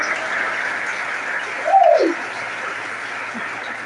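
Congregation applauding after a run of shouted hallelujahs, with one voice calling out briefly, falling in pitch, about two seconds in.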